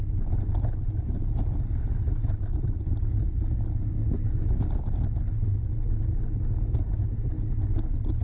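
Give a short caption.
Wind buffeting the camera's microphone as a mountain bike descends a dirt singletrack, with the tyres rolling over dirt and frequent short rattles and knocks from the bumps.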